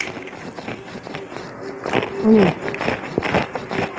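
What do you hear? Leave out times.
Close-up eating sounds: chewing and crisp crunching with scattered sharp clicks, and a metal spoon scraping and tapping on the plate.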